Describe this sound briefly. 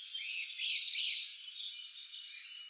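Birds chirping and trilling, many overlapping calls and fast trills that swell and fade.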